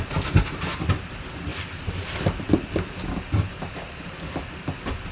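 Cardboard box being handled and its flaps opened: irregular scuffs, taps and rustles of cardboard.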